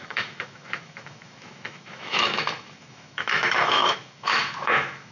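Steel 1/2-13 threaded studs and T-slot nuts clicking and scraping against a milling machine table as they are slid into the T-slots: small sharp metal clicks, then short rattling clusters around the middle and near the end.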